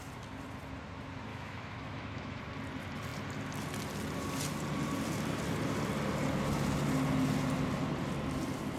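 Concrete mixer truck driving past on the road. Its engine grows steadily louder to a peak about three quarters of the way through, then begins to fade.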